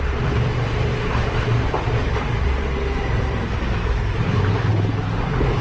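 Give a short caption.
A Honda Transalp 750's parallel-twin engine runs steadily at low speed as the motorcycle rides through an unlined rock tunnel.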